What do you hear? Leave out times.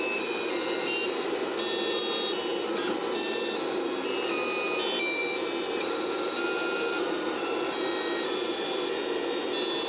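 Stepper motors of a GRBL-driven CNC table whining as the axes move a pen through a drawing.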